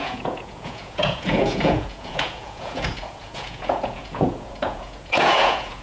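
Cordless nail gun firing once with a sharp, loud shot about five seconds in. Before it come lighter knocks and rubbing as the charred wood corbel is shifted into place against the ceiling.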